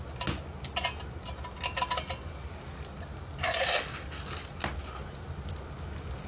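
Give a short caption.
Metal camp cookware being handled: scattered clinks and taps of metal on a metal pot, some ringing briefly.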